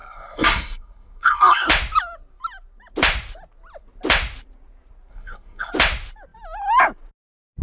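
A cat slapping a small dog on the head with its paw: five sharp slaps, one every second or so. Between them the dog gives high, wavering whines and yelps. A low thud comes near the end.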